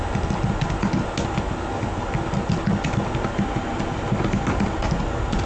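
Typing on a computer keyboard: faint, irregular key clicks in quick runs.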